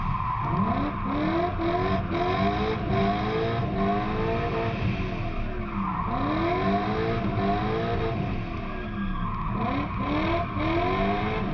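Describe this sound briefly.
Drift car's engine, heard from a camera on the bonnet, revving hard and dropping back again and again as the car slides through the corners, with tyres squealing and skidding.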